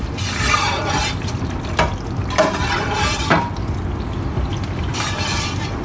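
A long-handled metal paddle scraping and stirring whole spices across the bottom of a stainless steel tilting braising pan, with three sharp knocks of the paddle against the pan in the middle.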